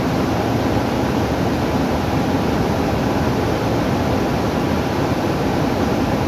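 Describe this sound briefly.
Small waterfall pouring over rocks into a pool: a steady, unbroken rush of falling water.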